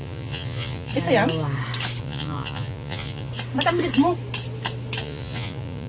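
Chopsticks clicking and scraping against a ceramic plate and a metal bowl as spicy noodles are stirred and picked up, with two short murmured vocal sounds. A steady low hum runs underneath.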